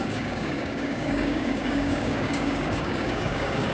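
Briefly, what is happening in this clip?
Peanut colour sorter running: a loud, steady machine noise with a constant fine crackle of small clicks.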